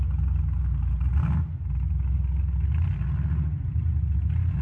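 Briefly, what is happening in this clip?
Off-road 4x4's engine running steadily.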